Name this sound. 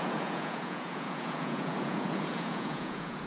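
surf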